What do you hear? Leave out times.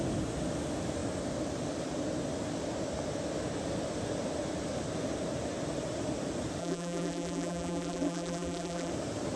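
Muddy floodwater rushing through a swollen stream, a loud steady rush.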